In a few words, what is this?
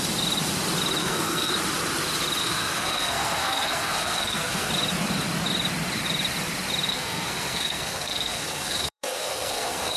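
insect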